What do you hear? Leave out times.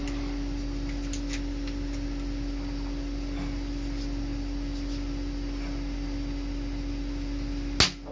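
Steady electrical hum with a few small metal clicks.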